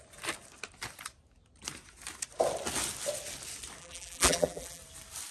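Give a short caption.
Clear plastic garment bag crinkling and rustling as it is handled and opened, with scattered sharp crackles.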